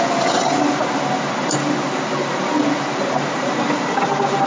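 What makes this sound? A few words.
room noise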